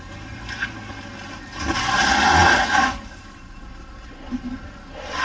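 A rough scraping noise about one and a half seconds in, lasting over a second, with a shorter scrape near the end.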